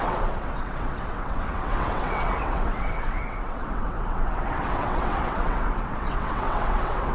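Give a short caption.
Outdoor ambience: small birds chirping in short high calls over a steady low rumble and hiss of road traffic.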